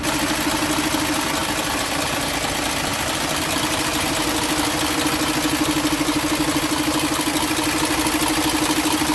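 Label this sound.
truck engine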